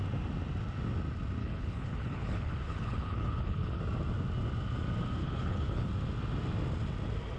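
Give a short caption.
Yamaha Tracer 900's three-cylinder engine running at low road speed.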